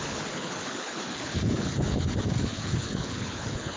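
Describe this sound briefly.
Steady hiss of heavy storm rain.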